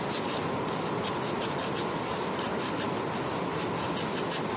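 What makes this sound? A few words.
sickle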